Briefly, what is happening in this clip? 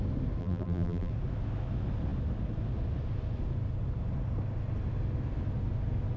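Steady low engine noise of a moving vehicle, running evenly without change.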